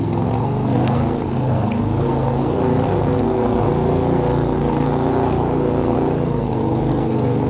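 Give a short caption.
Mud-bog truck engine revving hard under heavy load as it churns through a mud pit, its pitch swinging up and down.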